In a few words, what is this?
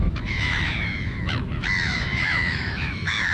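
gull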